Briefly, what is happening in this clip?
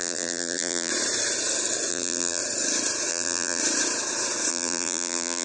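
Small petrol engines of a self-propelled tracked brush cutter, a 200 cc cutting engine and a 125 cc drive engine, running steadily under load as its 75 cm cutting bar mows through ferns and undergrowth.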